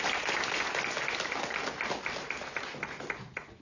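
A small audience applauding. The clapping thins out to scattered single claps and dies away near the end.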